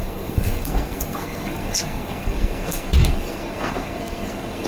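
A few faint clicks and knocks, with one sharp thud about three seconds in.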